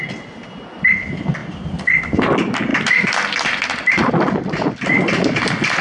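A short, high tone sounds about once a second, seven times. From about two seconds in it is joined by irregular taps and shuffling, as of feet on pavement.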